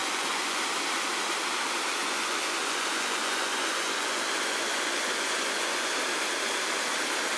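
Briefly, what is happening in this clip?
Small waterfall pouring over mossy rock ledges and splashing into a shallow plunge pool: a steady rush of water, mostly high with little deep rumble.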